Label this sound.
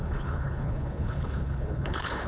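camera shutter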